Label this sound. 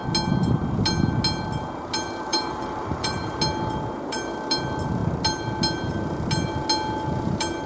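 crossing bell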